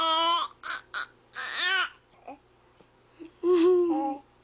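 Baby babbling in loud, high-pitched shouts and squeals: a long shout at the start, two short yelps, a squeal that rises and falls about two seconds in, then after a pause another lower shout near the end.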